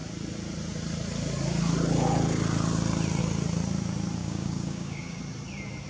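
A motor vehicle passing by: its low engine hum swells to its loudest about one and a half seconds in and then fades away over the next few seconds. A few short falling chirps follow near the end.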